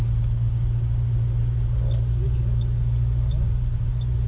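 Car engine and road noise heard inside the cabin: a steady low drone as the car drives slowly along a street.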